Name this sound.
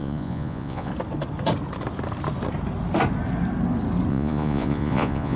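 songbird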